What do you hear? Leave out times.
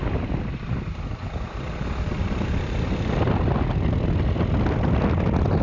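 Maxi-scooter engine running under throttle, with heavy wind noise on the rider-mounted microphone, as the scooter climbs a mountain road from about 20 to 40 km/h. The loudness dips briefly a few times.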